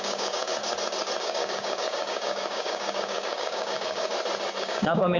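Spirit box radio scanner sweeping through stations: a steady hiss of static chopped into rapid, even pulses, over a low steady hum. A voice comes in near the end.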